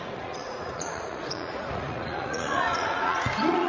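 Basketball bouncing on a hardwood gym floor several times, with sneaker squeaks and the echoing voices of spectators. Near the end, long held voice-like notes come in.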